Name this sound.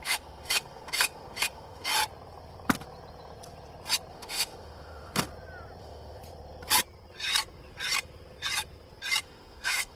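knife scraping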